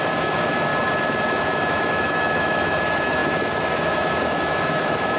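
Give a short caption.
Helicopter cabin noise: the steady drone of the rotor and turbine engine, with a constant high whine running over it.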